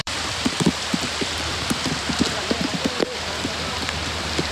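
Rain and floodwater: a steady hiss with many small drops and splashes scattered through it, the sharpest a tap about three seconds in, and a momentary gap just after the start.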